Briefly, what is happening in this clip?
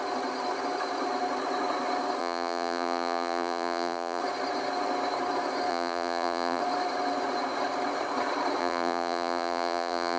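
Small metal lathe running steadily with a whine while a flat abrasive file rubs against the spinning copper pipe, grinding its surface.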